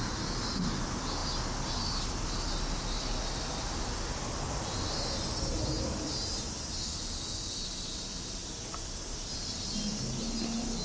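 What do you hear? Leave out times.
Outdoor street ambience with insects buzzing steadily in a high, flickering band over a low traffic hum.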